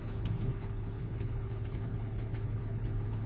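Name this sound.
hum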